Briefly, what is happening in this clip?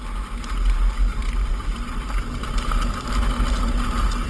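Mountain bike rolling down a rocky dirt trail: a continuous low rumble of tyres on dirt and air rushing past the camera.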